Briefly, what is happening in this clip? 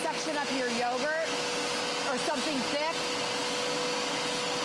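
Hoover Power Scrub Elite carpet cleaner's motor running steadily with a constant whine, drawing water up through its hand tool as the tool is worked over a wet car mat.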